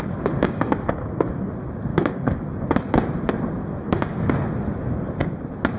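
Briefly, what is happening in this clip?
Fireworks display.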